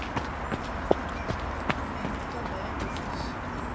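Steady outdoor background hiss with scattered sharp clicks and taps, irregularly spaced, the loudest a single knock about a second in.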